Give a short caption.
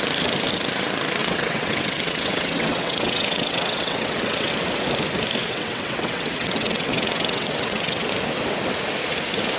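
Heavy surf breaking on the beach with strong wind rushing over the microphone, a steady noise that barely changes in level.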